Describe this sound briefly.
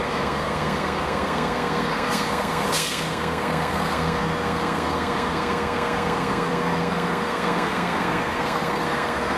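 Diesel trains running at a station.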